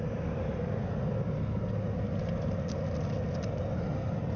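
Propane boil burner running at full flame under a large pot of boiling water, a steady low rush, with a few faint clicks about midway and near the end.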